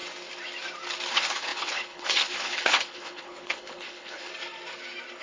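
Thin plastic bag crinkling and rustling as it is handled and opened, with a run of small crackles and one sharp click a little before three seconds in, over a faint steady hum.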